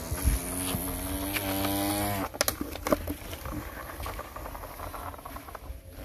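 A person making a buzzing truck-engine noise with the voice, held for about two seconds and rising slightly in pitch, as a plastic toy dump truck is pushed through sand. A few sharp clicks follow, and the engine noise starts again near the end.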